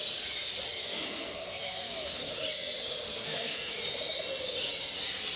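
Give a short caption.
A dense, steady chorus of many caged show birds calling at once, with overlapping chirps and calls.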